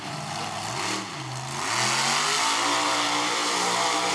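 Monster truck engine revving: a short rev that rises and drops about a second in, then climbs again and is held high and louder from about two seconds in.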